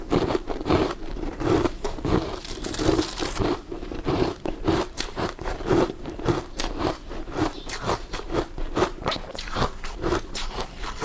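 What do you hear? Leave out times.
Close-miked eating: teeth biting and crunching through crumb-coated pastries and chewing them, with rapid wet mouth clicks throughout.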